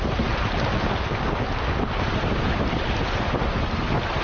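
Water rushing around a kayak as it slides down a river boat chute, with wind rumbling on the microphone.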